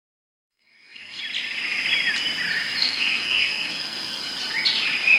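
Nature ambience fading in about half a second in: several birds chirping and singing over a steady background hiss, with a constant high insect tone.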